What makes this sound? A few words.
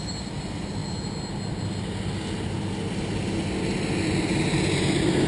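road traffic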